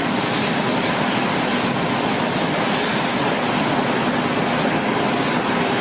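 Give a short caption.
Aircraft engines running steadily: an even rush of noise with a faint, thin high whine held throughout.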